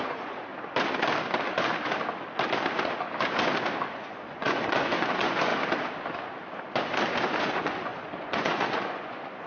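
Aerial firework shells bursting one after another, about every one to two seconds. Each burst is a sharp bang trailing off into a long echo.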